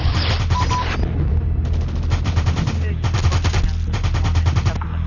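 Paintball markers firing in four rapid bursts of shots, each lasting under a second, over a steady deep bass.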